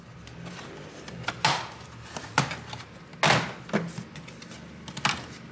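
The plastic bottom cover of an Acer Aspire 3 A315-23 laptop being unclipped and lifted off: five or so sharp plastic clicks and knocks, the loudest about three seconds in.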